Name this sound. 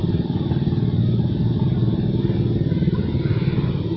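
vehicle engine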